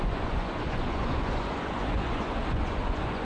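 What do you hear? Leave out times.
Wind gusting on the microphone in low rumbles over a steady rush of river water.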